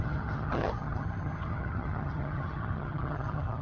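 Low, steady outdoor background noise, with one short, sharp sound a little under a second in.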